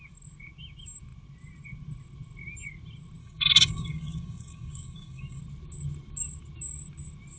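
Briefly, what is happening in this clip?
Blue tit nestlings begging with rapid, thin, very high-pitched cheeps while an adult blue tit feeds them in a wooden nest box.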